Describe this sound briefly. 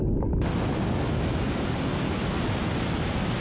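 Loud, steady rush of a steep whitewater rapid and drop, heard close up at the water's edge and from a kayak in the current.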